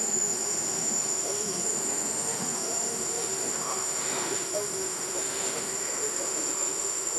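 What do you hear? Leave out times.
Steady, shrill chorus of insects droning without a break, with a few faint chirps scattered through it.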